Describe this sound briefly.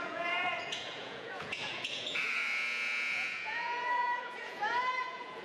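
Basketball game sounds in a large gym: a ball bouncing on the hardwood court and players and spectators shouting and talking, all with hall echo.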